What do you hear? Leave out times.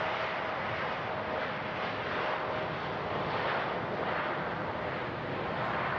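Jet airliner engines running steadily.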